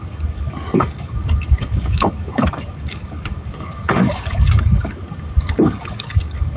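Irregular sharp knocks and slaps, roughly one every second, as a small caught fish is handled and unhooked aboard a wooden fishing boat, over a low rumble of water against the hull.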